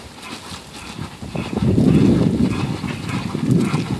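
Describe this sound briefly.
Hoofbeats of a ridden American Quarter Horse gelding moving through sand footing, a steady rhythmic beat that swells louder several times.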